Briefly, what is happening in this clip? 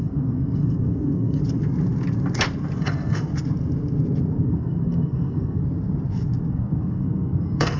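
Steady low outdoor rumble with a few sharp knocks and clanks spread through it, as a heavy electric motorcycle is wrestled out of a self-locking wheel chock and rolled backward off a metal trailer.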